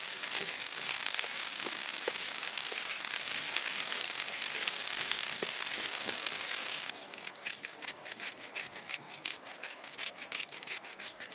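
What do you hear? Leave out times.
Steady hiss and sizzle of pasta and onions frying in a pan on a Trangia camping stove.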